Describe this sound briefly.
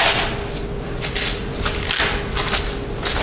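Fresh ears of sweet corn being husked by hand.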